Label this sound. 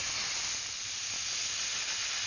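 frying food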